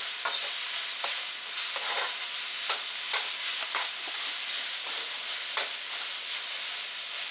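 Broccoli sizzling in a hot wok, stirred with a wooden spoon that scrapes and knocks against the pan at irregular moments over a steady frying hiss.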